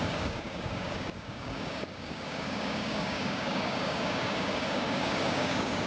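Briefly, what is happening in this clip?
Regional train of double-deck coaches hauled by a red electric locomotive running out of the station, a steady rumble of wheels on rails with a faint motor hum.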